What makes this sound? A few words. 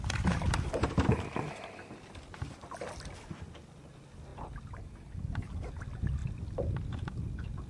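boat handling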